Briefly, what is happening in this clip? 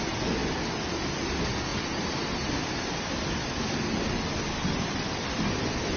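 Floodwater rushing and splashing around the wheels of freight wagons rolling through it: a steady low rumbling wash, with a few brief knocks.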